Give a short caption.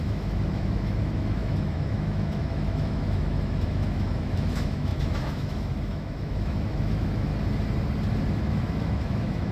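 Scania K230UB city bus's rear-mounted 9-litre five-cylinder diesel engine and ZF Ecomat automatic gearbox, heard from inside the passenger cabin at the rear while driving, with road and body noise.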